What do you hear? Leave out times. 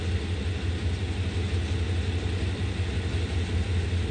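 Hitachi diesel-electric locomotive engine idling close by, a deep, steady drone that does not change.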